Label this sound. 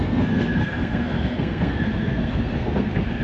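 train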